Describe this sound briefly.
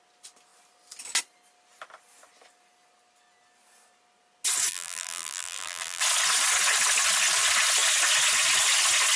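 Soy-marinated chicken quarter deep-frying in hot oil in a stainless stockpot.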